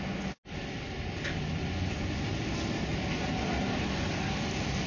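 Steady rumbling background noise with a low hum and a few faint ticks, like a running vehicle. It cuts out completely for a moment about half a second in, then carries on.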